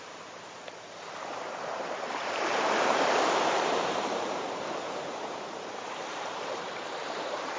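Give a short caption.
Ocean surf: waves breaking and washing up the shore.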